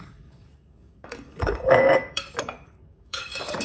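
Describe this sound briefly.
Glass jars and metal screw lids knocking and clinking on a marble countertop.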